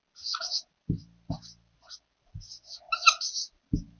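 Marker pen writing on a whiteboard, faint: short scratchy strokes about half a second in and again near the end, the later one with a brief squeak, and four dull taps of the pen against the board.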